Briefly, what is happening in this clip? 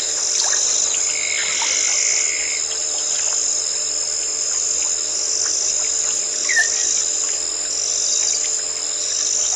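Frog and insect chorus at a waterhole.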